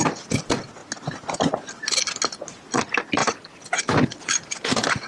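A rag scrubbing and wiping out old chain lube from a small metal engine housing with solvent. It comes as irregular light scuffs and clicks as the part is rubbed and shifted in the gloved hands.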